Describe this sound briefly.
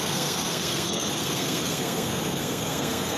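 Rough sea surf breaking and washing up a pebble beach: a continuous rush of water that swells and eases with each wave.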